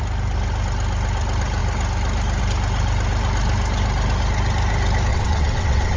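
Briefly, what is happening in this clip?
Cessna T182T's turbocharged Lycoming TIO-540 six-cylinder engine idling just after a cold start, heard from inside the cabin.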